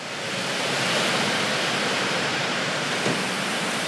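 Street traffic noise as a car drives past, a steady rushing hiss of tyres and engine, with one sharp click about three seconds in.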